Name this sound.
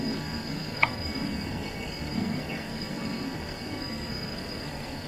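insect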